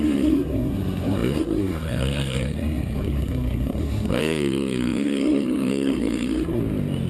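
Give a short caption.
Honda CRF450R's single-cylinder four-stroke engine being ridden hard on dirt. Its pitch rises and falls again and again as the rider opens and closes the throttle and shifts through corners and jumps.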